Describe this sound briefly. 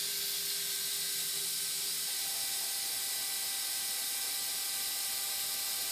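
JINKA 3827 CNC router milling 3 mm Dibond aluminium composite sheet: a steady high hiss from the spinning cutter, with several steady whining tones, some of which stop or change a few times.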